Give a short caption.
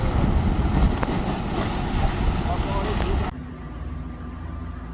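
A burning Mercedes car fire, heard on a phone microphone as a loud, steady noisy rumble with wind buffeting the microphone and faint voices.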